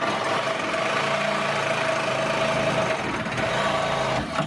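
Reciprocating saw cutting through a rusty steel harness bar welded to the car body, running steadily and then stopping about four and a half seconds in.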